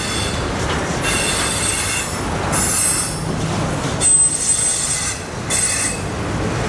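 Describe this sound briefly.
Double-stack container cars of a freight train rolling past, a steady heavy rumble of steel wheels on rail.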